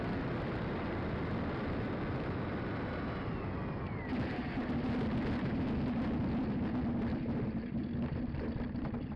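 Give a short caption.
Radio-controlled DC-6B scale model heard from its on-board camera: loud rushing wind and propeller noise with a faint motor whine easing lower as it descends.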